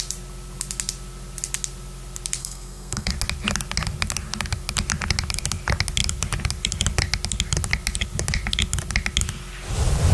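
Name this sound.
tapping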